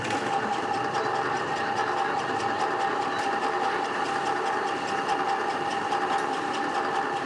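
A motor running steadily and loudly, with a constant whine and a fast, even rattle.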